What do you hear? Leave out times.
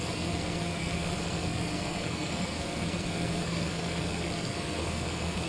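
Cockpit noise of a Learjet 45XR climbing out after takeoff: a steady blend of its rear-mounted turbofan engines and rushing airflow.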